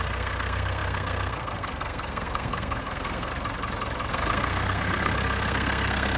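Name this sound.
tractor engine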